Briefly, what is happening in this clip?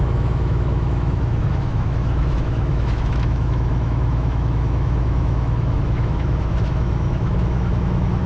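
Detroit Diesel engine of a Peterbilt 379 semi truck running steadily, a deep low drone, with a few light clicks.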